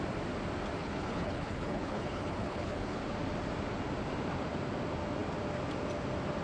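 Steady outdoor ambient noise of the shipyard area: an even hiss and rumble with a faint steady hum, and a couple of small clicks near the end.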